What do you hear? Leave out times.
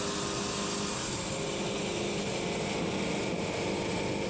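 Wood-Mizer LT70 band sawmill running.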